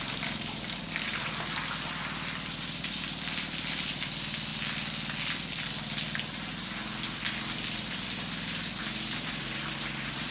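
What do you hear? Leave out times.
A jet of water splashing onto a wet concrete floor, a steady hiss with patter, over a low steady hum.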